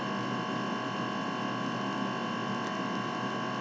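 Steady electrical hum and hiss with several constant tones, the strongest a mid-pitched one: background noise of the recording setup, with no other sound.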